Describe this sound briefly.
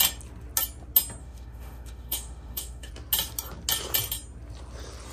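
Scattered sharp clinks and taps of hands on metal thali plates while eating rice by hand, about a dozen in all.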